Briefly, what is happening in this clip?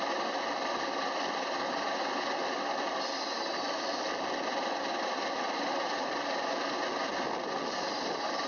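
Pence Bull Pup steam traction engine running.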